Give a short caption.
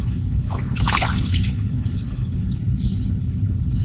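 Flooded-forest ambience: a steady high insect drone over a low rumble.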